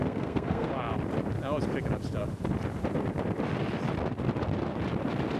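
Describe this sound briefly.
Strong thunderstorm wind buffeting the microphone: a loud, rushing noise that surges and dips in uneven gusts.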